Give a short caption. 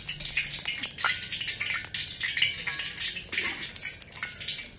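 Cooking oil starts sizzling and crackling in a hot steel wok-shaped pan over a wood fire.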